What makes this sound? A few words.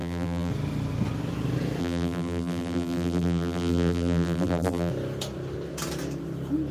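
vehicle engine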